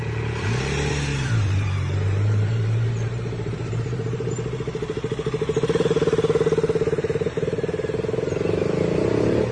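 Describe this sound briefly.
Motorcycles riding slowly past one after another, their engines running low and steady.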